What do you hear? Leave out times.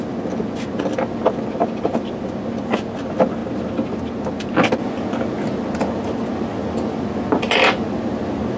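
Scattered light plastic clicks and knocks from an HP Photosmart printhead assembly being handled and its parts unclipped.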